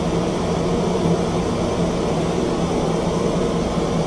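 Propane torch burning steadily into a small KK-6 gas kiln, a constant rushing burner noise with a low hum as the empty kiln preheats.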